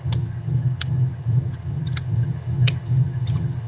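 Light metallic clicks of a hook pick lifting and setting pins in a Squire SAL-40 padlock's pin-tumbler lock, about five sharp ticks with the loudest near three seconds in. Under them is a low hum that swells and fades evenly about two and a half times a second.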